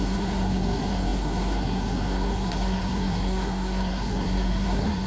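Steady motor hum with an unchanging drone, and a faint click about two and a half seconds in.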